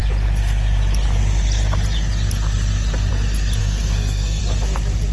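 Steady low drone of an excavator's diesel engine running, with a few faint ticks over it.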